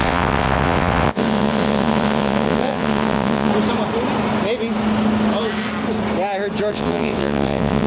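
Car engine and traffic noise from a drive-through line, cut off abruptly about one and a half seconds in. Then indistinct voices over a steady low hum.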